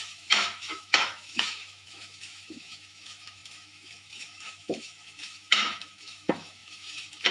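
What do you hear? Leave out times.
A metal utensil stirring shredded chicken and mayonnaise in a nonstick frying pan, with about eight irregular scrapes and knocks against the pan.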